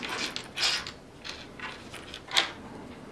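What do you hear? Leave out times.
Small resin model-kit parts clicking and rattling against each other and the table mat as they are picked through and moved by hand.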